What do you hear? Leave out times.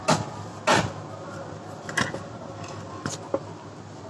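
Embroidery needle and thread being worked through fabric stretched taut in an embroidery hoop: about eight sharp taps and short pulls at irregular intervals.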